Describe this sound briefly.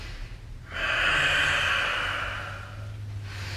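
A man's deep yoga breathing: a softer breath.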